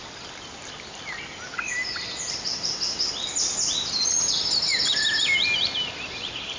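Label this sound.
bird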